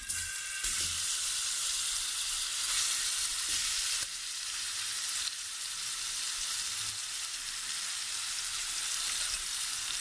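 Marinated chicken pieces sizzling loudly in hot oil in a frying pan, a steady dense hiss.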